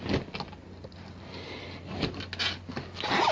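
Hands working a cut rubber inner tube in among a bicycle wheel's spokes and tire: soft rubbing, scraping and light clicks, then a louder falling squeak near the end.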